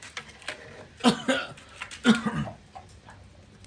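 A dog barks twice, two short loud barks about a second apart, over the faint crackle of a wood fire.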